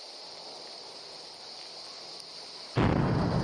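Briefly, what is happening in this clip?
A steady hiss.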